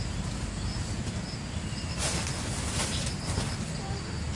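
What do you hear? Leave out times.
Outdoor rural ambience: a faint, steady pulsing insect trill with a few short animal or bird calls.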